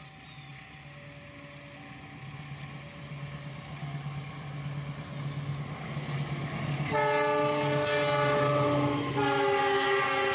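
Diesel locomotive of a fuel tank train approaching, its engine rumble building, then sounding a long, loud multi-tone horn about six and a half seconds in. The horn's pitch drops slightly as the locomotive passes close by.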